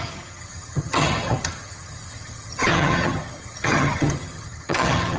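VW T5 van tailgate being leaned against its lock and drawn shut by the power-closing aid: a series of about five heavy clunks, the loudest about three seconds in, as the newly replaced lock catches and the tailgate closes firmly.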